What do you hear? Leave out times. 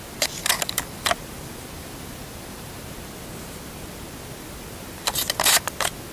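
Steady hiss of a low-quality camera microphone.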